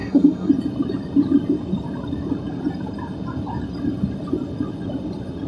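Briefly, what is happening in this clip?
Propane burner of a Devil Forge melting furnace running steadily with a low rushing sound while it melts scrap aluminium.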